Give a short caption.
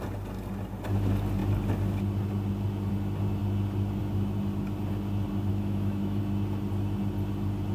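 AEG Lavamat 76850 front-loading washing machine working through a rinse, with a steady low motor hum under water noise as the drum turns.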